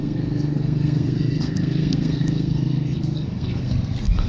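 Open-field ambience: a steady low hum that fades out about three and a half seconds in, a few small bird chirps, and footsteps on dry stubble, with a couple of low thumps near the end.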